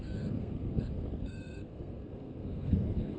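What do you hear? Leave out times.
Airflow rushing over the microphone in flight.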